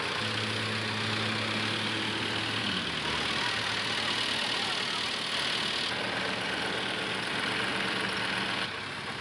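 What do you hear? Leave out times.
Diesel engines of the Mahindra Arjun 555 and Swaraj 855 tractors running, revving up and dropping back several times as a tractor moves around.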